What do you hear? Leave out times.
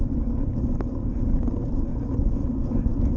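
Riding noise from a cyclocross bike on bumpy grass: wind buffeting the bike-mounted action camera's microphone, with tyre rumble and scattered rattles and knocks over bumps.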